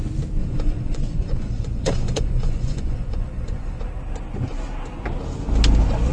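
Car cabin noise at low speed as picked up by a dashcam: a steady low engine and road rumble with scattered light clicks and knocks, then a heavier low thump and rumble about five and a half seconds in.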